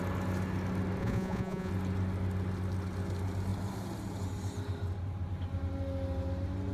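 Diesel engine of a CAT M316D wheeled excavator running steadily, with its note shifting slightly about halfway through and a thin high whine coming in near the end.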